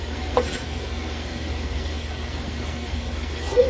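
Steady low hum of fans running in a small room, with one brief light knock about half a second in.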